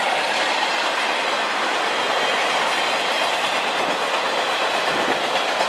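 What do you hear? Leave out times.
CSX freight train's boxcars rolling past at speed: a steady noise of steel wheels on rail.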